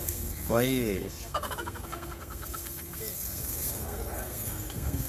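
Voices of people at an open-air market, with one loud, drawn-out call about half a second in and quieter talk after it, over a steady low rumble.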